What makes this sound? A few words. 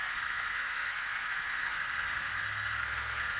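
truck engine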